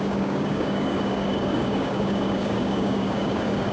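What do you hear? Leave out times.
Shinkansen trains at a station platform: a steady low hum and a constant high whine from the trains' electrical equipment and blowers, over a bed of noise.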